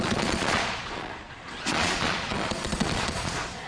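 Airsoft gunfire in rapid volleys of sharp snapping shots over a constant clatter, in two flurries: one in the first half second and another from about two and a half seconds in.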